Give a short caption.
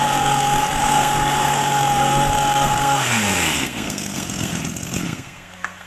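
Small two-stroke Echo 21cc grass trimmer engine idling.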